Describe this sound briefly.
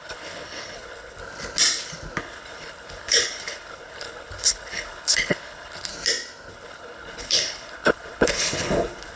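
A knife clinking against a ceramic plate.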